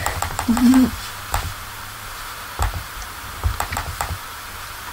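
Computer mouse clicking: a quick run of about five clicks in the first second, then single clicks a second or so apart. A short murmur from a voice comes about a second in.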